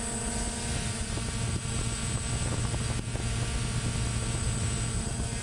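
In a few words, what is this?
drone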